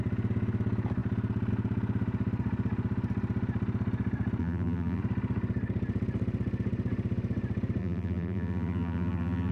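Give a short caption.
Yamaha Grizzly 700 ATV's single-cylinder four-stroke engine running steadily, kept running so the stator's AC output can be measured.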